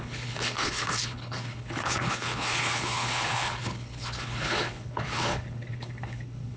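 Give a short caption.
Pages of a large picture book being turned by hand.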